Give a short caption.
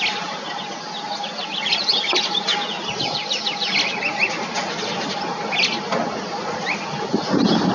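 Small birds chirping and twittering in quick, irregular calls throughout, over a faint steady hum.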